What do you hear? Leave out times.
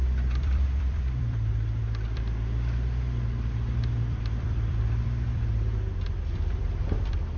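Off-road SUV engine running low and steady as the vehicle crawls over a rough dirt trail, its note rising and falling with the throttle. A few brief knocks and rattles come from the vehicle over the bumps.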